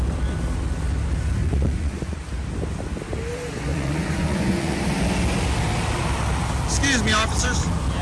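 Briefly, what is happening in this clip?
Road traffic noise: a steady low rumble of passing cars, with faint, indistinct voices now and then.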